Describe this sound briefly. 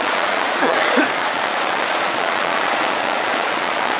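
River rapids rushing in a steady, even hiss of whitewater.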